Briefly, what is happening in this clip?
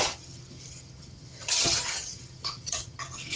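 Dry lasagne sheets clicking and clattering as they are handled and laid on the dish: a handful of short, sharp clicks.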